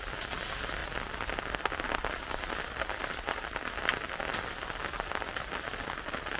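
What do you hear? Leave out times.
Steady rain falling on a surface: an even hiss dotted with many small, sharp drop hits, swelling briefly a few times.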